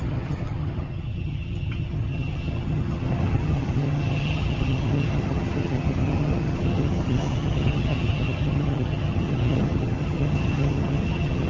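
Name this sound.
vehicle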